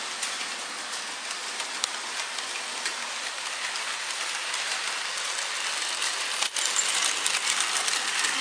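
Model steam locomotive and coaches running on the layout's track: an even rushing whir of the small electric motor and the wheels on the rails, with faint ticks. It gets louder about six and a half seconds in as the locomotive passes close.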